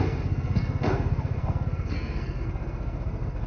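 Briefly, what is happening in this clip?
Motorcycle engine running at low road speed, a steady low pulsing exhaust note.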